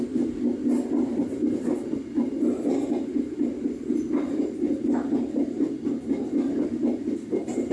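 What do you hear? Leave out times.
Passenger train running along the track, heard from the rear of the last carriage: a steady rumble of wheels on rails with a quick, uneven pulsing and scattered clicks.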